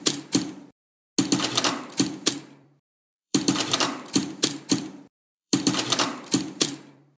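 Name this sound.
sewing machine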